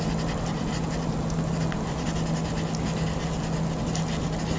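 Tombow colored pencil scratching faintly on drawing paper in repeated short strokes, over a steady low hum.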